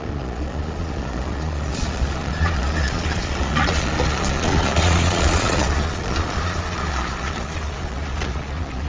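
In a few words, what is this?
truck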